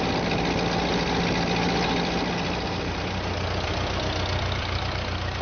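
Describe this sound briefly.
A Ford 8N tractor's four-cylinder flathead engine running steadily under load while the tractor drives at road speed.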